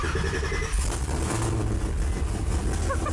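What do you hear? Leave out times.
Car warning chimes beep repeatedly.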